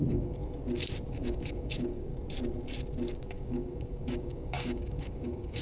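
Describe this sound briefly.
Lemon halves squeezed by hand over raw marinating chicken: faint wet squishing with irregular small clicks and crackles.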